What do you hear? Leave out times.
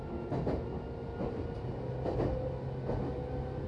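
Meitetsu electric train running between stations, its motor whine rising slowly in pitch as the train gains speed.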